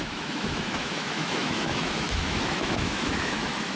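Steady rushing of a nearby stream, with a few faint handling ticks as a jacket is lifted out of a backpack.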